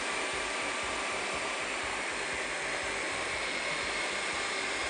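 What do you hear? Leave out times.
Dreame H12 Pro wet/dry floor vacuum running as it is pushed over the floor.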